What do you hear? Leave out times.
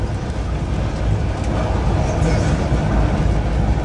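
Steady low rumble of a passenger train running at speed, heard from inside the carriage.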